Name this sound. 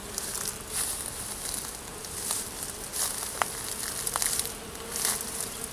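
bee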